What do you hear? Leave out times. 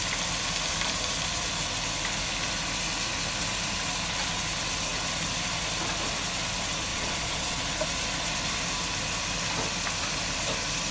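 Pork trotters sautéing with garlic and onions in a pot: a steady sizzling hiss.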